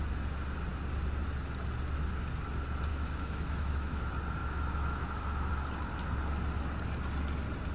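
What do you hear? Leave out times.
Thunderstorm outflow wind: a steady rushing noise with a strong low rumble.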